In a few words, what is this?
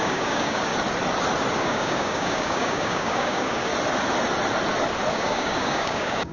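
floodwater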